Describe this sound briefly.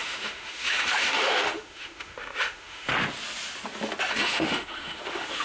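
Cardboard flaps of a shipping case rubbing and scraping as the box is pulled open, in several separate bursts.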